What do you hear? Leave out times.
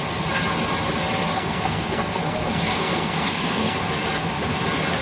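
A sawmill band saw running steadily while wooden slabs are fed through its blade.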